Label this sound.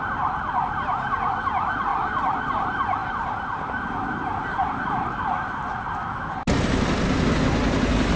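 police siren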